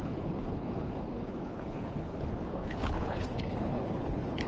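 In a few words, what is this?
wind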